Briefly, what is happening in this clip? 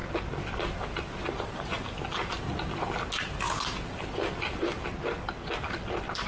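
A person chewing crunchy raw vegetables with an open, wet mouth, close to the microphone.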